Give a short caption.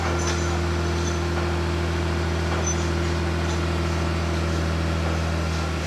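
Mobile crane's engine and hydraulic drive running steadily while the hook is let down on its cable.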